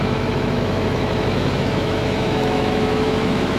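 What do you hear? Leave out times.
Ponsse Elk forwarder's diesel engine running steadily as the log-loaded machine drives past.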